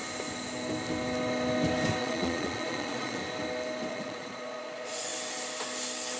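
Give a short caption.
Bernina Express train running on the mountain line.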